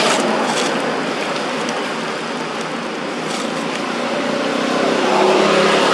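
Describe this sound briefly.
Steady outdoor background noise with a motor vehicle passing at a distance.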